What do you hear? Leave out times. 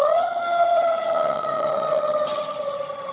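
Fire engine idling with a steady diesel hum.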